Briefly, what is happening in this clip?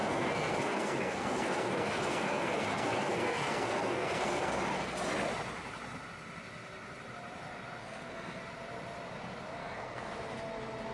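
Diesel-hauled passenger train approaching at speed.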